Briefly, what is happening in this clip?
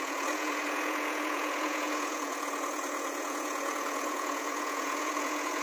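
JCB 3DX backhoe loader's diesel engine running steadily while the operator works the backhoe arm to pull the machine out of a ditch.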